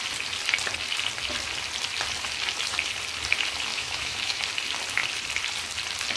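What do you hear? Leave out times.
Whole green chillies frying in hot mustard oil in a stainless steel kadhai: a steady sizzle with fine crackling, stirred now and then with a wooden spatula.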